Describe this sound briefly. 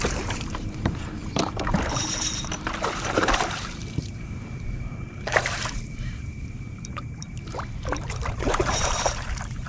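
Water sloshing against a kayak hull.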